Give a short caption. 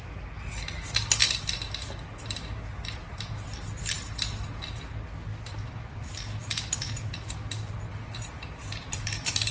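Cleaver cutting broccoli florets from the stalk on a wooden chopping board: scattered crisp snips through the stems and light knocks of the blade on the wood, over a faint low hum.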